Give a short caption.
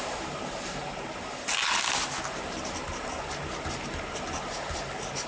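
A pen scratching on paper in quiet room tone.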